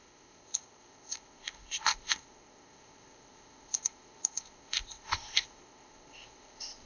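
Computer keyboard keystrokes and mouse clicks, in scattered small clusters of sharp clicks with short pauses between, fading to a few faint clicks near the end.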